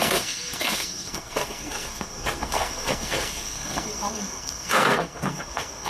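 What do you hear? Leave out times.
Steady high-pitched drone of insects, with scattered clicks, knocks and rustles throughout.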